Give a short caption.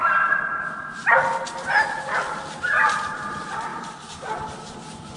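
Deer hounds baying and bawling on the trail of a freshly jumped deer, their drawn-out cries coming again and again, several voices at different pitches overlapping at times.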